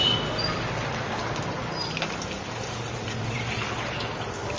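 Hot oil sizzling steadily around sweet bondas deep-frying in a large wok, with a few light clicks.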